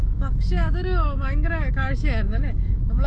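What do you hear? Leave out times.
A woman talking over the steady low rumble of road and engine noise inside a moving car's cabin.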